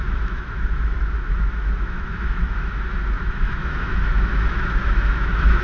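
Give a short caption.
Wind buffeting a GoPro's microphone while cycling through city traffic.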